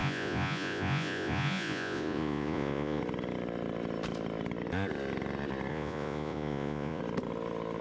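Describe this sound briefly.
Chainsaw idling and revving up several times.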